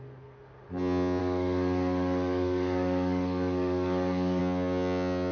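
A ship's horn sounds one long, deep, steady blast starting about half a second in. Right at the start the tail of a different, higher-pitched horn cuts off, as between two ships exchanging blasts.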